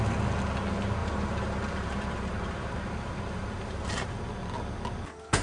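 Idling vehicle engine with steady outdoor noise, slowly fading. About a second before the end it drops out briefly, and then a single sharp knock sounds.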